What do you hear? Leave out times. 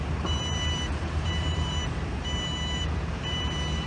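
Box truck's reversing alarm beeping in an even repeating pattern as the truck backs up, over the low running of truck engines.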